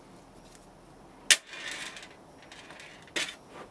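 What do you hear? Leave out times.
Handling noises from a plastic 3D-printed pattern being unscrewed and lifted out of a sand-casting flask and set down on the bench: scattered clicks and knocks with short scrapes.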